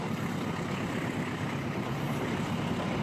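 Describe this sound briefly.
Moving passenger train: a steady, even rumble of the train running along the track.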